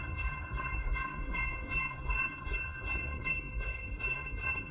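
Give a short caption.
Railroad grade-crossing bell ringing in rapid, even strikes.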